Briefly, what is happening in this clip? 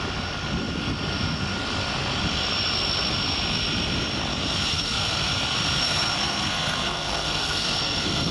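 Twin Pratt & Whitney PT6A turboprops of a Piper PA-31T Cheyenne II running as it taxis: a steady high turbine whine over propeller noise.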